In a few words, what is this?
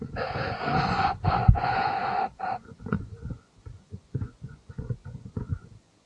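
breathing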